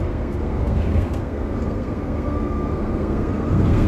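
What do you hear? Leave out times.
Daihatsu Gran Max van's cabin at steady highway speed: a continuous low engine drone with road and tyre noise, heard from inside.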